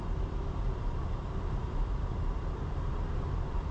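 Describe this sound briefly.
A 2024 Porsche Cayenne on the move at a steady pace: a low, even rumble of road and engine noise.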